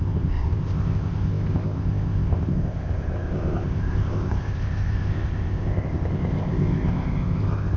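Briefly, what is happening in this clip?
Steady low rumble of freeline skate wheels rolling over street asphalt, mixed with passing motorbike and car traffic.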